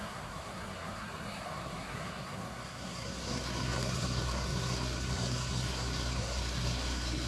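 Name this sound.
tank engine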